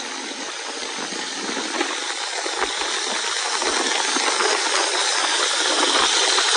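Moving-traffic noise beside a running bus: a steady rushing hiss of tyres and wind that grows louder throughout, with a few faint rattles and clicks.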